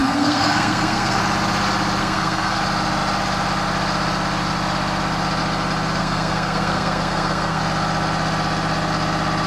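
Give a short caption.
Dump truck's diesel engine revved up and held at high speed to drive the hydraulic hoist while the tipper body is raised.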